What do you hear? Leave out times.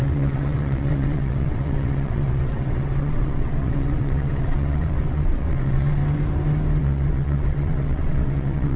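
Doosan DL250 wheel loader's diesel engine running under work, heard from inside the cab, its pitch drifting up and down as it pushes snow with the plow.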